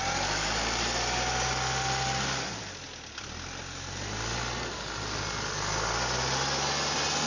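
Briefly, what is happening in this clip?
Compact sidewalk tractor's engine running close by as it clears snow with its front plow blade.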